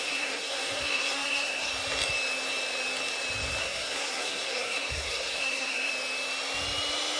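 Electric hand whisk running at a steady whine as its beaters whisk an egg and a spoonful of flour into creamed butter and sugar. Near the end it is switched off and the whine falls away.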